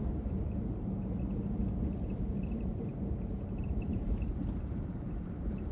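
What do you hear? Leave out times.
Steady low rumble of a car driving at road speed, heard inside the cabin: tyre and engine noise with a few faint ticks.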